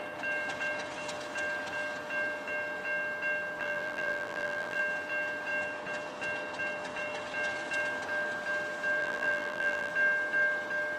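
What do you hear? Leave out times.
Diesel locomotive standing with its engine running, a steady high whine over a mild regular pulsing.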